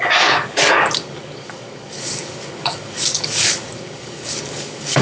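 A plate and cutlery being handled: two loud scrapes early on, softer scuffing, then one sharp clink about four and a half seconds in.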